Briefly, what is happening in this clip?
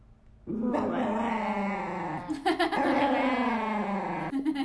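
Small tan dog howling with its head raised, long wavering cries that glide in pitch.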